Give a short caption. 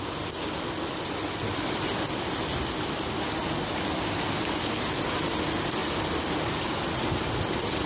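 Hailstones falling on a flat roof deck: a steady, dense clatter of many tiny ticks over a constant hiss.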